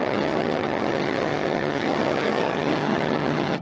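Ocean surf washing and breaking, with wind on the microphone: a steady rushing noise that dips briefly near the end.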